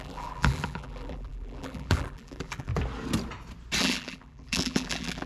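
Kitchen drawers pulled open and shut and their contents rummaged through by hand: a run of sharp knocks and clatters, the loudest about half a second in and two seconds in, with rustling of loose items and packaging later on.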